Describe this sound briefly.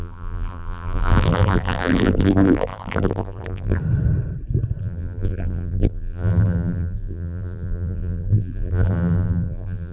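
Sea water splashing and gurgling around the camera, mostly underwater, in irregular surges.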